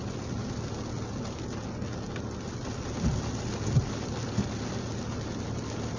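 Rain falling steadily on a car's windscreen and body, heard from inside the car over a faint low hum. Three short low thumps come between about two and a half and four seconds in as the windscreen wiper sweeps across the glass.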